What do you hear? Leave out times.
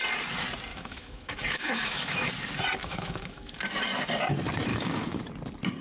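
Irregular clinks, knocks and scraping of tools and cookware at a wood-fired Russian stove as bread is tended at the oven mouth.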